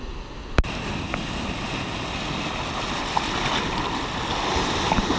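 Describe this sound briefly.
Ocean surf breaking over the rocks and rushing into a seawater pool.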